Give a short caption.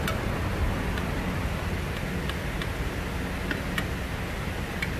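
Scattered light clicks and taps of hand work on a machine's parts.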